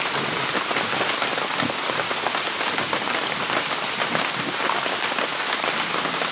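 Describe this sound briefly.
Steady rain falling, with many small drop ticks over an even hiss.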